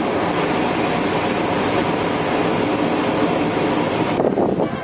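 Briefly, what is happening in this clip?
Steady road and engine noise inside a car cruising on a highway, a continuous rumble of tyres on asphalt.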